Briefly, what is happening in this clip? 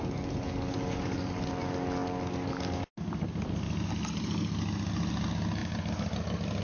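A car's engine and road noise heard from inside the cabin while driving slowly, a steady low hum.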